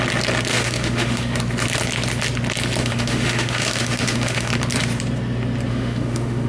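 Crinkling and light clicks of plastic packaging being handled, busy for about five seconds and then dying away, over a steady low hum.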